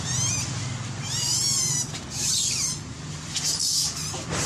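Baby monkey giving bouts of very high-pitched, wavering squeals, several short calls each under a second, over a steady low hum.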